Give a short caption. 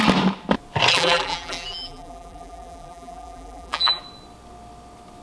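Instant Pot electric pressure cooker.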